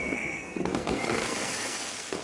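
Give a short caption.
Consumer fireworks cakes firing a rapid run of shots and bursting bangs.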